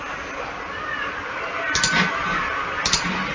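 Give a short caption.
A few scattered computer mouse clicks over a low room hiss, made while copying an object in a 3D modelling program.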